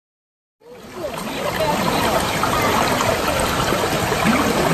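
Stream water running steadily over rocks, fading in about a second in.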